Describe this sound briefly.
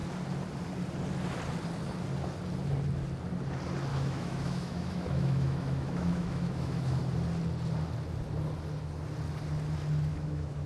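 Center-console boat's bank of outboard engines running at speed.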